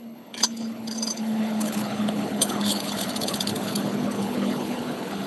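Steel bracket parts, bolts and washers clinking and rattling as they are handled, several sharp metallic clicks with a brief ring, over a steady low hum.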